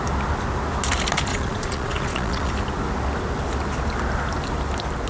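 A landing net holding a caught fish being dipped and lifted in shallow river water: light splashing and dripping, with a brief sharp clatter about a second in, the loudest sound.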